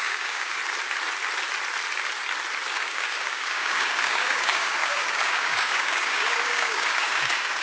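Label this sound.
audience applause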